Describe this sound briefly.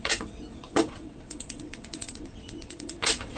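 Small wooden wedge segments of Kruing and Sungkai wood clacking as they are handled and set down against each other on a wooden tabletop.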